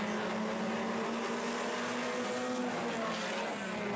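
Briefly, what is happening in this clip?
Several IMCA Sport Compact race cars' four-cylinder engines running together, their pitch rising and falling as they accelerate and back off around the dirt oval.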